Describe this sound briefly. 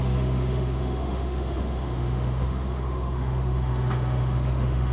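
Hitachi ZX26U mini excavator's diesel engine running steadily while the machine slews and works its boom.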